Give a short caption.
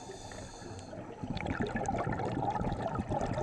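Scuba diver breathing underwater through a regulator.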